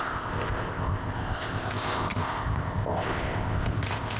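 Cosom hockey play: scattered sharp clacks and thuds of plastic sticks and ball striking on a gym floor, with a quick cluster of knocks near the end, over a steady low hum.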